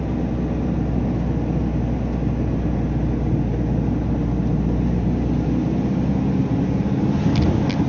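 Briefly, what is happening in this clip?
Truck engine running steadily while driving.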